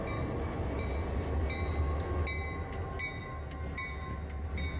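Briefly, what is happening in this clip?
CSX freight train's diesel locomotives approaching and passing close by.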